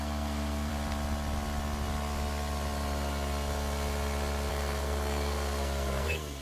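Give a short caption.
Quad fitted with a swapped-in Kawasaki ER-6 650 cc parallel-twin engine, held at steady revs during a stationary burnout while the rear tyres spin and smoke.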